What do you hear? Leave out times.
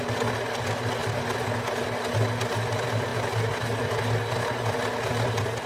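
Horizontal metal-cutting bandsaw running steadily, its blade cutting through 11-gauge steel plate: a constant motor hum under the hiss of the blade in the steel.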